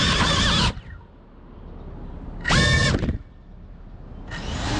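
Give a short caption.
Brushless motors of a Cinelog 35 ducted cinewhoop FPV drone whining, the pitch rising and falling with the throttle.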